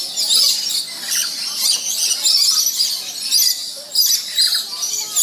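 Lories and lorikeets screeching and chattering, many shrill calls overlapping continuously.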